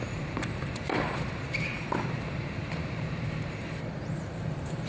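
Tennis ball being hit and bouncing on a hard court during a rally: a loud, sharp racket strike about a second in, a softer knock about a second later, and another loud racket strike near the end.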